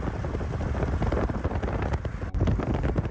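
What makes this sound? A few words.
wind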